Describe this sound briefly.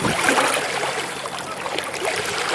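River water lapping and rippling at the shoreline, a wash that keeps rising and falling in loudness.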